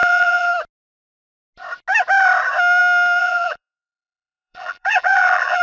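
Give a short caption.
Rooster crowing.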